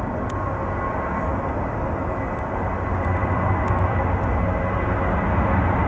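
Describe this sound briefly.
Jet engines of a Wizz Air Airbus A321 rolling down the runway.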